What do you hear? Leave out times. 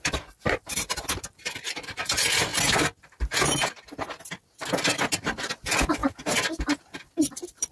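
Hands rolling grape leaves around a filling on a wooden cutting board.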